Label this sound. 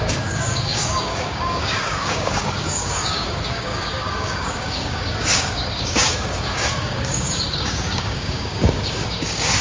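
shovel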